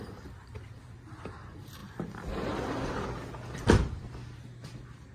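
A door shutting with one sharp knock about three and a half seconds in, after stretches of soft rustling and handling noise.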